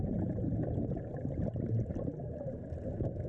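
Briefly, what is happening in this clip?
A scuba diver breathing through a regulator underwater.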